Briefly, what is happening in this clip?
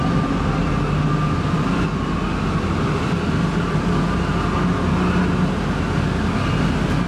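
Alstom NS-93 rubber-tyred metro train running, heard from inside the car: a loud steady rumble with the traction motors' whine sliding up in pitch.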